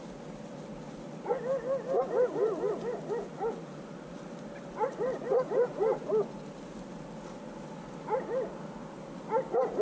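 English springer spaniel giving quick runs of short, high whining yelps, four bursts a second or two apart.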